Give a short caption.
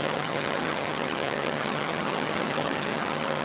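Steady rush of a fast mountain river running over rocks and riffles, an even roar with no break.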